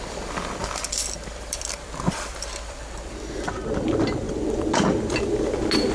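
Climbing gear clinking and clothing rustling as climbers shift about on a belay stance, with scattered small clicks, then two sharp knocks about four and a half and five and a half seconds in, the first the loudest.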